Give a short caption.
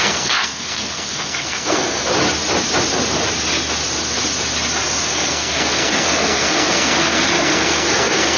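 Steady hissing water spray from a hose wand jetting into an aluminum boat hull, washing out debris, with a few sharp knocks and splatters here and there.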